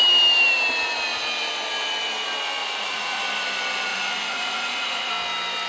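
Milwaukee Fuel hammer drill in low gear (speed 1) driving a 10-inch lag screw into a log, its motor whine sliding slowly lower in pitch as the screw sinks deeper and the load grows.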